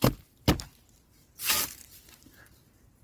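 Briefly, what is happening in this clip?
Digging in dry, root-filled soil around a wild yam tuber.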